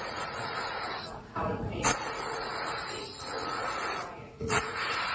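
Airbrush spraying paint in three hissing bursts, with short pauses about a second in and again near the end.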